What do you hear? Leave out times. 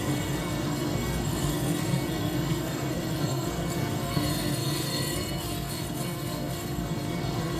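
Small high-speed die grinder running steadily while grinding the ports of a chainsaw cylinder: a constant whine over a hiss.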